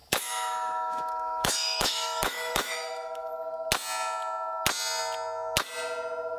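Handgun shots from a .22 single-action revolver and a Hi-Point pistol fired two-handed, about nine shots at uneven spacing. Each hit sets steel plate targets ringing, and the clear metallic ring hangs on between shots.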